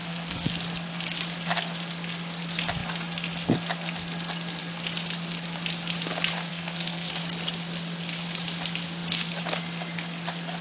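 Dense pattering of small hail pellets striking a concrete rooftop and the ground, a steady crackle dotted with many sharp little ticks.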